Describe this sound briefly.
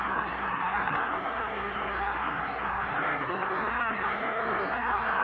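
Steady noise of a large stadium crowd.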